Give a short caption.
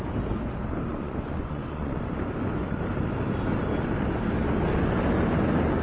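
Wind rushing over a collar microphone on a moving motorcycle, mixed with the low running of the Yamaha FZS V3's single-cylinder engine and road noise, growing steadily louder as the bike speeds up.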